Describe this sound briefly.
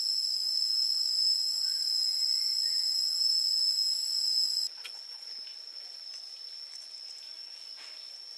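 Insects droning steadily with an unbroken high-pitched tone.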